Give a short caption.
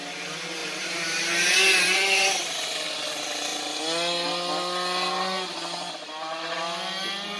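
Several two-stroke moped engines revving together on a track, their pitches rising and falling as they accelerate and ease off.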